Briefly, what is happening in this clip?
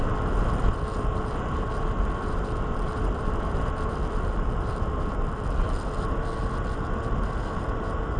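Electric motor and propeller of a small RC foam plane running steadily, heard from its onboard camera, a constant high tone over heavy wind rush on the microphone.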